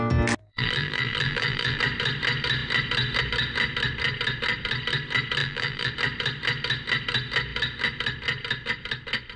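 Rapid, even mechanical ticking at about five ticks a second, the film-projector clatter effect that goes with a film-leader countdown. It starts just under a second in and fades near the end.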